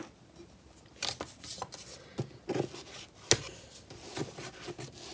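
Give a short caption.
Paper card and craft materials being handled on a desk: rustling and rubbing.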